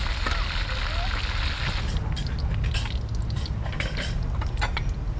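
A steady hiss that fades out about two seconds in, then a run of light clinks and knocks of kitchenware, over a steady low rumble.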